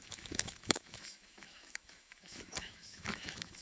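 Bicycle rolling over a stony dirt track: tyres crunching on loose stones with scattered rattles and knocks from the bike, one sharp knock about a second in.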